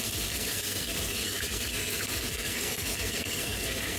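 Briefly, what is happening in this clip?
Food frying in pans on a stovetop, a steady sizzle. A wooden spatula stirring pasta scrapes and knocks against a stainless-steel pan, making scattered sharp ticks.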